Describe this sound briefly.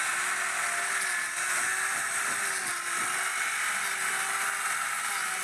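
Handheld electric circular saw ripping a wooden plank lengthwise. The motor runs loudly and steadily under the hiss of the blade in the wood.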